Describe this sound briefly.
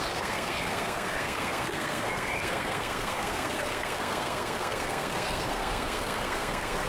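Steady rush of running water from a mountain stream, with faint bird chirps now and then.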